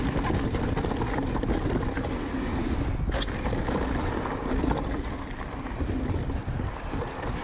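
Transition Sentinel mountain bike ridden fast down a rough trail: wind rushing over the microphone, with the bike's tyres and frame rattling and chattering, and one sharp click a little before halfway. It eases off somewhat over the last few seconds.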